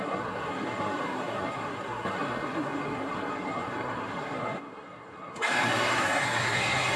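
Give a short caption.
Train running with a steady rumble.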